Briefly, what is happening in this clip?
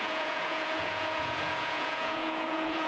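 Flex-A-Lite electric radiator fan, powered from a jump-starter pack, running at full speed with a steady hum and rush of air.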